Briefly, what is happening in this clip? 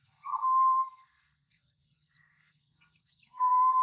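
Forest birds calling and chirping in many quick, short notes.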